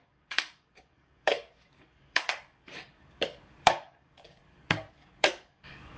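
Hand claps and plastic cups being slapped, lifted and knocked down on a wooden table in a clapping-and-cup rhythm routine. It comes as a quick, uneven run of sharp claps and knocks, the loudest about four seconds in.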